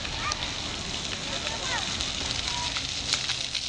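Water jets of a ground-level plaza fountain spraying and splashing onto wet pavement: a steady hiss full of small crackling splashes. Children's voices call out briefly over it.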